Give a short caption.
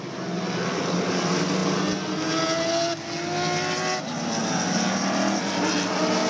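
Daytona Prototype and GT sports race car engines passing one after another on a wet track, the pitch climbing through the gears again and again as each car accelerates by.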